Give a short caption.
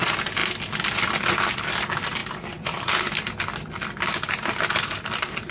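Plastic zip-top freezer bag crinkling and rustling as a raw steak is slipped into it and pressed flat. Before that, a few scattered sharp clicks and knocks.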